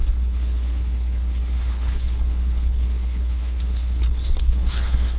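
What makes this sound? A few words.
computer mouse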